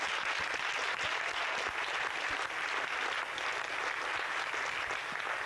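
Audience applauding, breaking out suddenly as a performance ends.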